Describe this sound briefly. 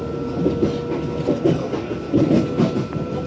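Inside a Lastochka (Siemens Desiro) electric train running at speed: a steady rumble with faint constant whining tones.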